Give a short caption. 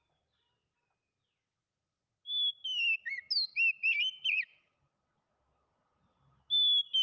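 Oriental magpie-robin (kacer) singing.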